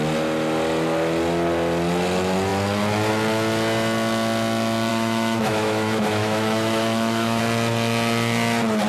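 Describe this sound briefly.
Lada's four-cylinder petrol engine, driving an oversized Kirovets tractor turbocharger, revving. It climbs from idle to a held higher speed.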